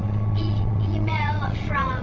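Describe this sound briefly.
Voices talking inside a minivan's cabin over a steady low hum from the vehicle.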